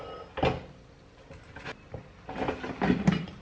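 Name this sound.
food packaging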